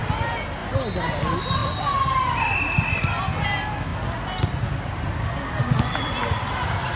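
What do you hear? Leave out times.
Busy sports-hall ambience of a volleyball tournament: many overlapping voices, with scattered sharp knocks of balls hitting hands and the hardwood floor on the courts. Brief high-pitched tones cut through a few times.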